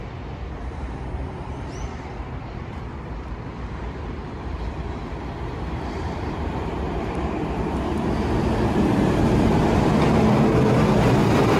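City bus approaching and passing close by, its engine and tyres growing steadily louder to a peak near the end.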